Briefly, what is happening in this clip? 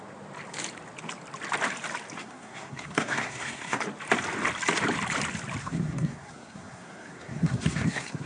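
Water splashing and sloshing in a plastic kiddie pool as dogs wade in it and a German shepherd laps at the water.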